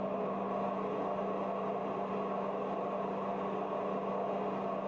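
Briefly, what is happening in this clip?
A JMT HB200 welding positioner's drive motor and gear reducers run with a steady hum while the table tilts.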